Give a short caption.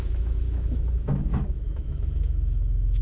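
Off-road 4x4's engine running low and steady, heard from inside the cabin as it crawls along a rough dirt track.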